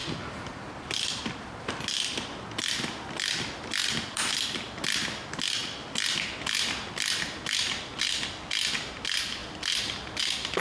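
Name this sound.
ratchet wrench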